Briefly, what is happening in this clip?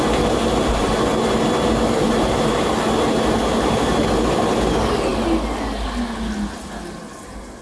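Air blower of a portable bubble-bath mat running steadily with a constant whine, pushing air through the mat so the bath water bubbles.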